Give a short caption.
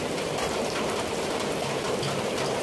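Steady rain falling on clay roof tiles and foliage, with water dripping and streaming off the eaves in many small patters. A bird calls in the background with low, repeated notes.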